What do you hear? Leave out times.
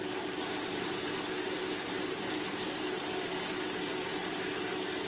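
A B-17's Wright R-1820 nine-cylinder radial engines running steadily after start-up, a loud, unchanging drone.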